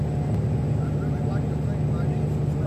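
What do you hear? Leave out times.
Truck's diesel engine running steadily under way, heard from inside the cab as a low, even drone.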